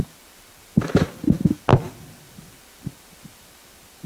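Microphone handling noise: a string of short low thumps and knocks as a microphone is picked up and passed along, clustered in the first two seconds with the loudest near the two-second mark, then two faint knocks.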